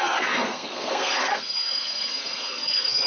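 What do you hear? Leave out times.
PetNF force dryer (dog grooming blower) running at high speed: a steady high motor whine under a loud rush of air, with several very loud gusts.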